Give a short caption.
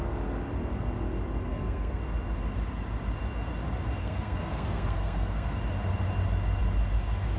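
A Norfolk Southern diesel-hauled freight train passes with a steady low rumble of locomotives and rolling wheels.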